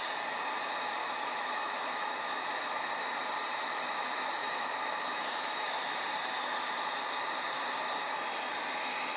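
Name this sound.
heat gun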